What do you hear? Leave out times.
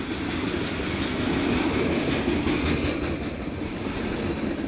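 Freight train cars rolling past close by: a steady rumble of steel wheels on the rails with repeated clickety-clack clicks, swelling and easing in loudness as boxcars and tank cars go by.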